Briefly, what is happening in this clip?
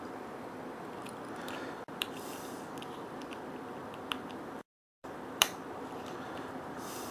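Steady low workshop room hiss with a few small sharp clicks of hand tools being handled and set down.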